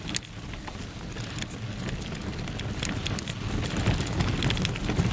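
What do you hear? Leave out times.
Mountain bike riding a dirt and gravel forest trail: knobby tyres rumbling and crunching over the ground, with the chain and frame rattling and clicking.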